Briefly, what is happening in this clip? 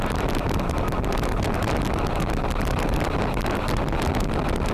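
Honda NT700 motorcycle at highway speed: steady, loud wind rushing and buffeting over the on-bike camera's microphone, with engine and road noise beneath it.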